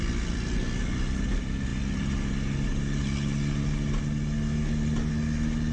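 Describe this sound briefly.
Turbocharged Volkswagen Gol's engine heard from inside the cabin while driving, a steady drone whose pitch falls and rises a few times as the car slows and picks up speed.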